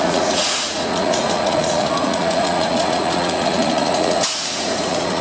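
EWS Class 67 diesel locomotive's two-stroke V12 engine running as the locomotive passes close by. It is a rapid, even clatter with a steady whine over it, and it eases briefly about four seconds in.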